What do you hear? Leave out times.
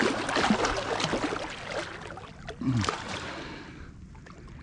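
A large wels catfish thrashing at the surface beside a float tube, churning the water in repeated bursts of splashing with quieter spells between.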